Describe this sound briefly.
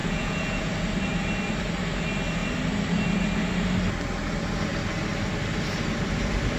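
Diesel engine of a small bus running steadily at low revs as it creeps through deep mud ruts.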